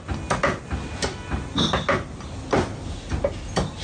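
Meat cleaver chopping mutton on a thick wooden chopping block: a quick, uneven run of sharp chops, about two or three a second.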